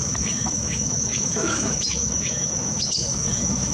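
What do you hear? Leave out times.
A steady, high-pitched insect drone, unbroken throughout, with short sharp clicks scattered irregularly through it.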